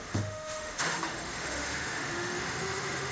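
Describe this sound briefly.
Side-loader garbage truck emptying a wheelie bin with its hydraulic lifting arm: the engine runs under a steady whine, with several sharp bangs as the bin is tipped into the hopper and set back down.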